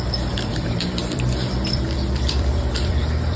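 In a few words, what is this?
dog chewing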